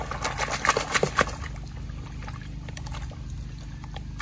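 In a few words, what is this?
gold pan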